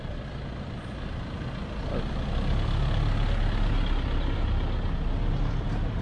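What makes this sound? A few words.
vehicle engine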